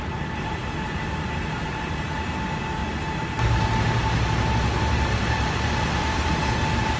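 Low steady rumble of a small cutaway shuttle bus's engine idling in an enclosed parking garage, getting louder a little under three and a half seconds in, with a steady high hum running over it.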